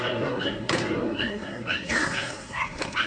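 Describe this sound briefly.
Sharp metal clanks and knocks from a steel barbecue grill being assembled, its charcoal tray and height-adjusting handle being fitted.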